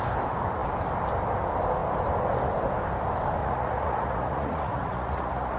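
Outdoor ambience: a steady rushing background noise, with a few faint high bird chirps now and then.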